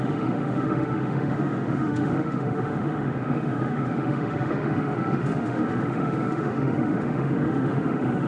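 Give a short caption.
Z Grills pellet grill running with its lid open: a steady fan hum and rush.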